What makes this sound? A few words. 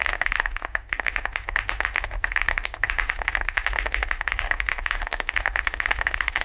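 clicking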